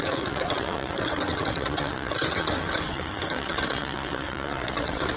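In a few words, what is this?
clicking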